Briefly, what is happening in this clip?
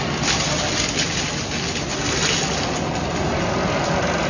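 Steady background room noise with a low hum, and a few faint clicks and rustles from greenery stems being handled and pushed into an arrangement.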